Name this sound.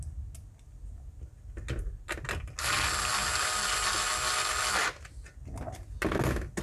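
electric screwdriver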